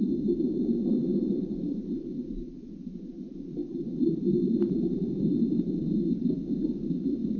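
Steady low rushing underwater noise, as picked up by a camera in an underwater housing, with a faint thin high tone running through it.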